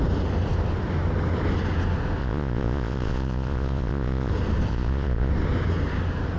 remscheid, dörpmühle: windrad - the city, the country & me: wind turbine
the city, the country & me: may 8, 2011